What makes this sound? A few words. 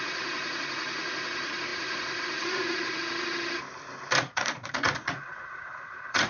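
cassette deck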